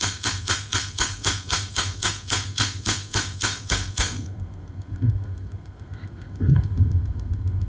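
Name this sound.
tesla coil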